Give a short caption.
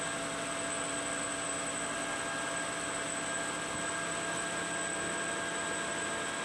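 Enco metal lathe running steadily with its tool cutting an aluminum pulley blank.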